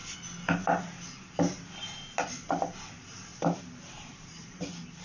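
Wooden rolling pin and round wooden board knocking as thin rumali roti dough is rolled out: about eight sharp, irregular wooden clacks, with faint rubbing in between.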